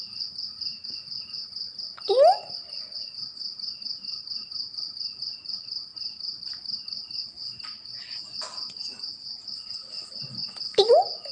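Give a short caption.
Insect trilling.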